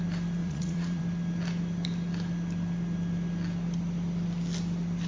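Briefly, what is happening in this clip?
Eating and food-handling sounds: scattered faint clicks and crackles as fried chicken and coriander leaves are pulled apart and chewed, over a steady low hum.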